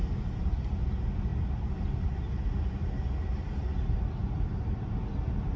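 Steady low rumble of a car driving, heard from inside the cabin: tyre, road and engine noise.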